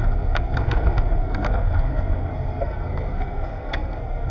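BMW E30 rally car driving at speed, its engine and the tyres on wet tarmac making a steady low rumble inside the cabin, with scattered sharp clicks.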